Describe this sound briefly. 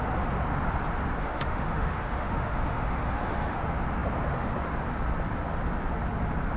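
Steady rumble and hiss of road traffic crossing the causeway bridge overhead, with a couple of faint ticks.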